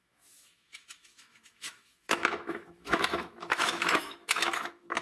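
Metal hand tools, pliers, shears and files, clinking and clattering against one another in a wooden box as hands rummage through them. A few light clicks come first, then dense clattering with some metallic ringing from a little past the middle on.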